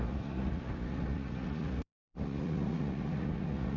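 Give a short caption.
Motorboat engine running steadily under way, over a dense rush of wind and water noise.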